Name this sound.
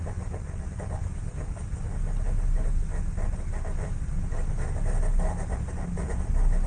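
pencil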